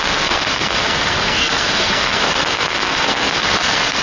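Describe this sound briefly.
Steady rain falling, an even hiss with scattered sharp drops ticking.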